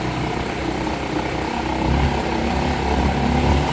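Motorcycle engine running as it is ridden over a cobblestone road; the low rumble grows louder about one and a half seconds in.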